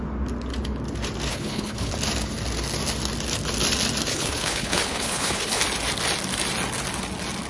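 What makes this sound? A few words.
food wrapper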